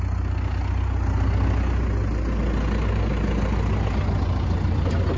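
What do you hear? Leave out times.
John Deere utility tractor's diesel engine running steadily, heard close up from aboard the tractor as it carries a round bale on its front loader.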